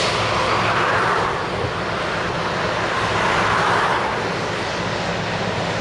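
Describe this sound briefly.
DB Schenker Class 60 diesel locomotive 60001, its Mirrlees eight-cylinder engine running steadily under load as it pulls away with a train of empty steel wagons.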